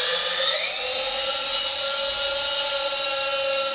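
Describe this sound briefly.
Electric motor and rotor of a T-Series T-23 RC helicopter whining. It starts up abruptly, rises in pitch as it is throttled up to lift off, holds steady.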